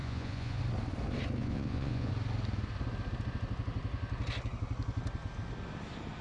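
ATV engine running under way, then easing off about two and a half seconds in, its steady drone breaking into a fast even pulsing. Two brief sharp clicks fall in the middle.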